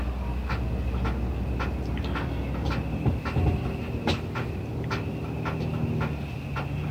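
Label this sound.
ticking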